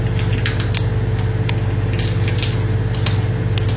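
A cat chewing on a rat, an irregular run of small sharp crunches and clicks as it bites through the carcass, over a steady low hum.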